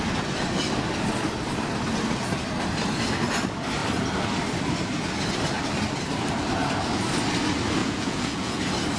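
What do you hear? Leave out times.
Double-stack intermodal well cars of a freight train rolling past close by, a steady loud noise of steel wheels on rail.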